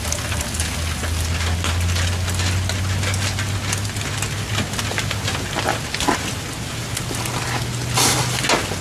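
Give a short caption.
Wood and brush campfire burning in the rain, crackling and hissing steadily, with three loud pops.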